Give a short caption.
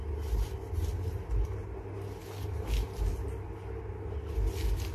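Knife scraping kernels off a fresh corn cob, a few separate strokes at uneven intervals, over a steady low rumble.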